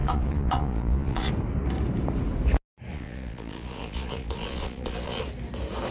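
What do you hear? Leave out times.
Metal tip of a correction pen scratching and rubbing across rusty steel in a run of short strokes, some with a squeaky edge.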